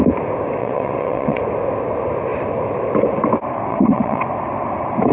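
Stones knocking and scraping against each other as rocks wedged between boulders are pulled out by hand, in short clusters near the start and several more in the second half, over the steady rush of a river running high.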